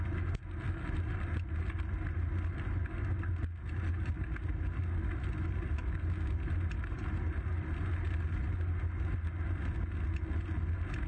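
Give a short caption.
Loud, steady low rumble of wind buffeting and road vibration picked up by a GoPro Hero 2 mounted on the seat post of a moving bicycle, with scattered small clicks and rattles.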